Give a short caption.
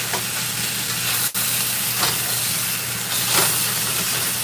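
Thin-cut steaks sizzling in hot oil in a cast-iron skillet.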